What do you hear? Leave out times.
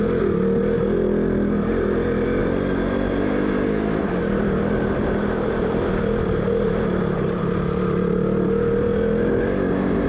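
KTM RC200's single-cylinder engine running under way, its pitch rising and falling with the throttle.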